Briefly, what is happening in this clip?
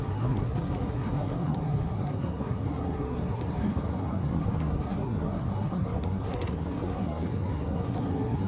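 Steady road and engine rumble of a car driving at speed, heard from inside the cabin, with faint scattered ticks over it.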